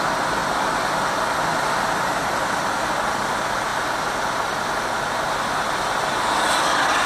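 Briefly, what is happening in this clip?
Steady road and traffic noise from a car driving through city traffic, heard from inside the car.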